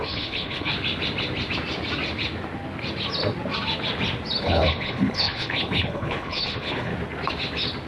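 Small birds chirping in rapid, continuous trains, with a low thud near the middle and a single sharp click about seven and a half seconds in.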